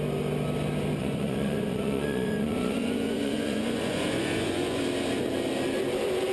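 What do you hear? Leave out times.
Super Late Model race car's V8 engine heard from inside the cockpit at racing speed.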